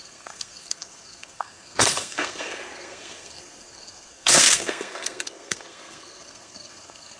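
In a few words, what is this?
shotgun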